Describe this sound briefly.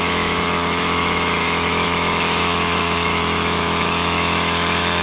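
The small engine of a KOSHIN EP-10P engine power sprayer running at a steady speed while spraying.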